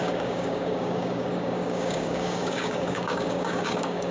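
Plastic parts of a stripped-down HP DeskJet inkjet printer being handled, giving a few faint clicks and knocks about two and a half seconds in, over a steady low hum.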